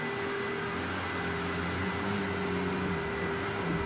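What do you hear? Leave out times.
Vacuum cleaner motor running at full speed with a steady whine.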